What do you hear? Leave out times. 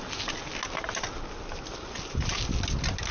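Footsteps over loose rocks and dry grass: scattered crunches and clicks.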